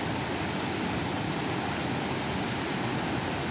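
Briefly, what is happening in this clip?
Water pouring over a dam's overflow, a steady rushing roar.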